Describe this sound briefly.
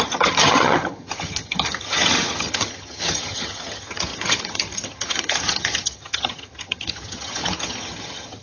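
Plastic bubble wrap and a thin cardboard box crinkling and rustling as a device is unpacked by hand, in bursts with brief pauses.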